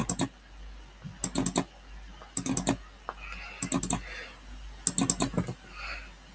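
Clicking of a computer keyboard and mouse at a desk: six quick bursts of three or four clicks each, about one burst every second and a quarter.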